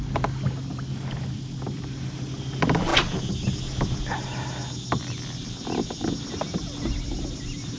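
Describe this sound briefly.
Kayak on choppy water: water lapping against the hull, with scattered knocks and clicks from the fishing gear and a steady low hum underneath.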